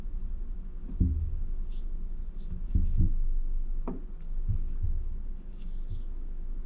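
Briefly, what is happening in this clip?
Hands working fly line and backing while tightening and sliding a nail knot: soft rubbing with scattered small taps and clicks.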